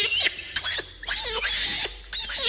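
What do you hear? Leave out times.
Pet macaque crying out in four loud, high-pitched calls that bend up and down in pitch.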